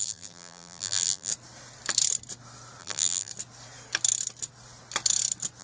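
Ratchet wrench clicking in short strokes about once a second, turning the nut of a homemade harmonic balancer installer to press the balancer onto the crankshaft.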